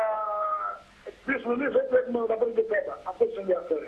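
A man's speech: a long, slightly falling drawn-out vowel for about a second, then ordinary talk after a short pause.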